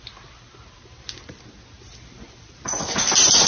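Garlic powder being shaken from a spice container. A dense run of quick rattling clicks starts about two and a half seconds in.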